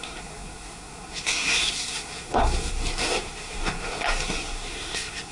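A cardboard vinyl LP jacket rubbed and slid in the hands, then laid flat on a wooden table with one sharp slap about two and a half seconds in, followed by a few lighter taps and rustles as it is handled.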